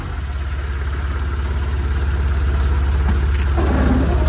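Motor Rail Simplex narrow-gauge diesel locomotive engine running steadily with a low, even beat.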